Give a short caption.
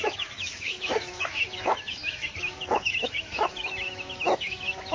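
Domestic hens clucking in short repeated calls while chicks peep continuously in a high thin chorus as they forage together.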